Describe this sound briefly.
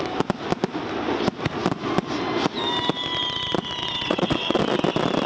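A fireworks barrage: a dense, unbroken string of bangs and crackling bursts.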